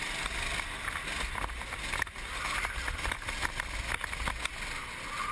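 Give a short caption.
Racing kart engine running under race load through corners, mixed with steady wind rush on a helmet-mounted microphone.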